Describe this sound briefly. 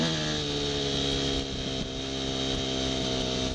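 Dirt bike engine under way, revving up and dropping back in pitch again and again as the rider accelerates and shifts gears, over steady road and wind noise.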